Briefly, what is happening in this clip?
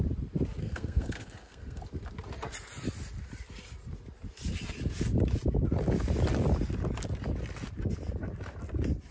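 Wind buffeting the microphone in an uneven low rumble, with scattered knocks and rustles as wooden hive parts and a screened frame are handled and set in place on the hive.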